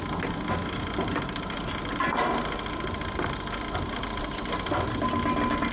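Slow, even mechanical ticking, about one tick a second, over a steady low hum, with a brief pitched whir near the end.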